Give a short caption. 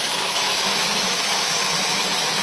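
Bing gauge 1 tinplate electric locomotive running fast on tinplate track at about 25 volts.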